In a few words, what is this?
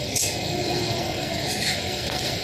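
click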